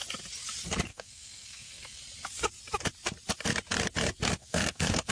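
Air-powered impact wrench running in a quick series of short bursts, driving lug nuts onto a wheel, after a steady hiss of air near the start.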